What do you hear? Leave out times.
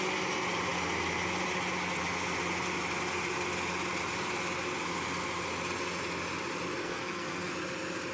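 Kubota DC-105X rice combine harvester working through the crop, its diesel engine and threshing machinery making a steady mechanical drone.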